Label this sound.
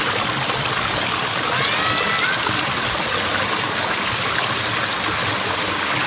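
stream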